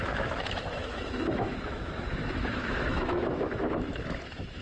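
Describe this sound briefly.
Riding noise from a mountain bike descending a dusty dirt trail: wind buffeting the camera microphone with a low rumble, over the rolling rush of knobby tyres on loose dirt. Occasional sharp knocks and rattles come as the bike goes over bumps.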